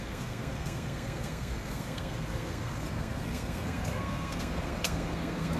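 Steady rumble of city street traffic, vehicles passing on a downtown street.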